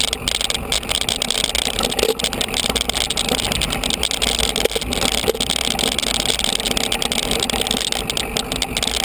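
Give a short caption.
Mountain bike ridden over a bumpy grass and dirt track, heard from a camera riding along: steady wind rumble on the microphone with constant rattling and knocks from the bumps.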